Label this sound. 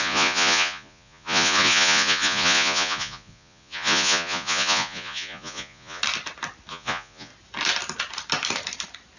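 plastic bag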